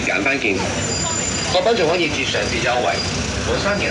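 Busy city sidewalk: passers-by talking over the steady rumble of road traffic.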